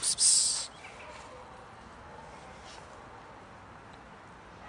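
A person's short, sharp hissing 'psst' near the start, made to call a cat, in two quick parts. After it comes a faint, steady outdoor background.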